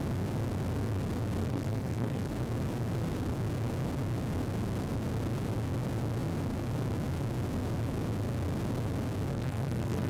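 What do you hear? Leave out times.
A loud, unchanging wall of dense noise, heaviest in the low end, with no pitch, rhythm or breaks: a harsh-noise-wall style noise recording.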